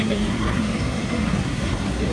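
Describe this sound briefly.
Background murmur of visitors' voices in a hall.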